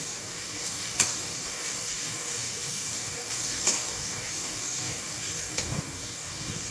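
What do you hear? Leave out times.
Chopped onions and grated garlic sizzling in oil in a kadai while a flat spatula stirs them.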